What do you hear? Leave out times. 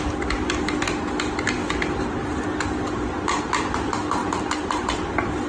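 Tint brush clicking and scraping against the sides of a plastic tint bowl as hair colour cream and violet pigment are stirred together.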